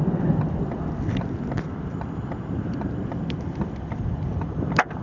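Storm wind rushing over the microphone, with scattered sharp ticks of hailstones striking nearby and one louder strike about five seconds in.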